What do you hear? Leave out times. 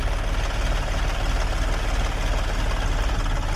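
John Deere tractor's diesel engine running steadily under load as it pulls a potato planter, growing slightly louder as the tractor draws closer.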